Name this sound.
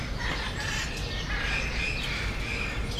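birds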